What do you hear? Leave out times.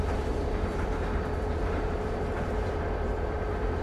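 Diesel freight train on the tracks.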